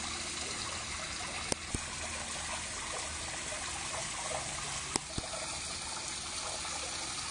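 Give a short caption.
Steady trickling and running water in a fish pond, broken by a handful of sharp pops or splashes as red-tailed catfish × tiger shovelnose catfish hybrids take floating pellets at the surface.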